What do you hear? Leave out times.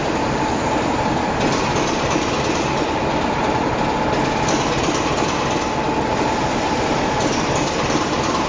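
Steady train running noise.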